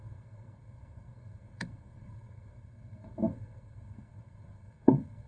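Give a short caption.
Three sharp clicks and knocks from wire crimpers and cutters being handled at the air handler's wiring, the last one the loudest, over a faint low hum.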